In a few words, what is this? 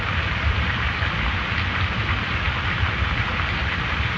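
noise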